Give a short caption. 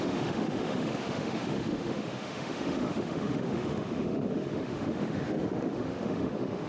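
Sea surf washing and wind buffeting the microphone: a steady, rushing noise that swells and eases slightly.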